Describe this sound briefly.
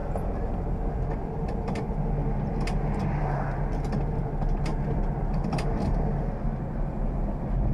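Cabin sound of a moving 1969 Ford Aero Willys: its inline-six engine and tyre/road noise run steadily, with a few light clicks.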